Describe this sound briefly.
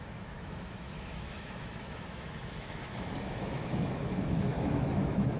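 Thunder rolling in a summer city storm.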